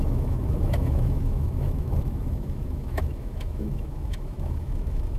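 Car driving along a highway, heard from inside the cabin: a steady low rumble of engine and tyres, with several faint clicks.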